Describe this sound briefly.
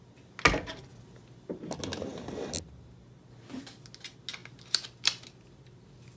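Hands handling a motorcycle rear shock absorber whose coil spring is held compressed with rope and turnbuckles: scattered sharp clicks and knocks of hard parts.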